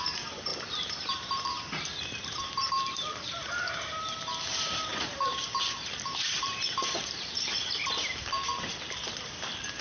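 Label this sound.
goat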